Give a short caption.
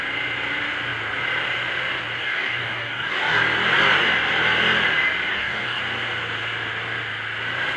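Can-Am Commander 800 side-by-side's V-twin engine running while driving along a dirt trail, heard from on board.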